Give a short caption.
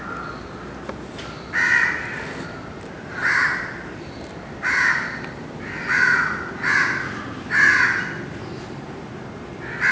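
Crows cawing over and over.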